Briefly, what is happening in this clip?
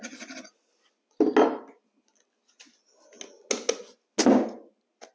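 Carpet knee kicker being bumped with the knee.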